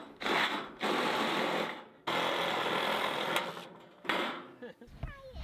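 Cordless drill-driver driving screws through corrugated metal roofing sheet into a wooden frame, in about five runs that each last from under a second to over a second, with short gaps between.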